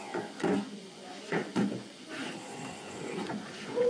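Plastic baby bathtub knocking against a tabletop as it is tipped and lifted: one sharp knock about half a second in, then two quicker knocks near the middle.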